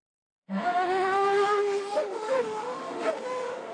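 Race car engine at high revs, holding one pitch, then braking for a corner with quick throttle blips on the downshifts about halfway through and again near the end.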